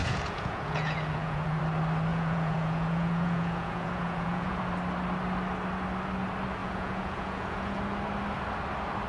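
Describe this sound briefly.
Boeing 747-400F's four jet engines running at taxi power: a steady rumble with a low hum that rises slightly in pitch.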